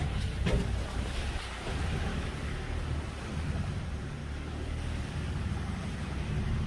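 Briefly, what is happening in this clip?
A car driving slowly along a rough, muddy dirt track, heard from inside the cabin: a steady low rumble of engine, tyres and jolting bodywork, with some wind noise on the microphone.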